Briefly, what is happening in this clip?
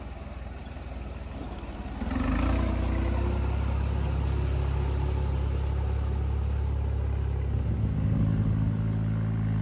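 Farm tractor diesel engines running hard under load, towing through deep mud and water.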